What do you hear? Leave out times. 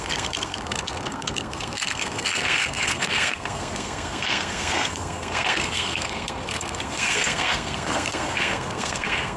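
Hand work in a car's engine bay: irregular scrapes, knocks and rustling as tools and parts are handled around the alternator.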